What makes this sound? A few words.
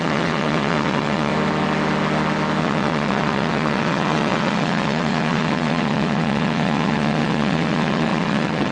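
aircraft engine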